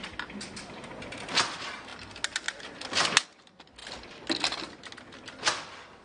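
Babbage's Difference Engine running: its metal mechanism clacking and clicking, with sharp knocks every second or so and a quick run of clicks leading into the loudest knock about three seconds in.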